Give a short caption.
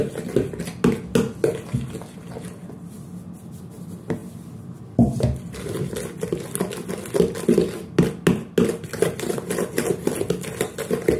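A fork scraping and clinking against a large mixing bowl as softened butter and sugar are mashed and creamed together by hand. The strokes come in quick, irregular runs.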